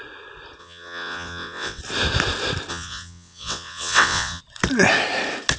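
Footsteps crunching over dry pine needles, twigs and old snow on a forest floor, with several sharp snaps or clicks.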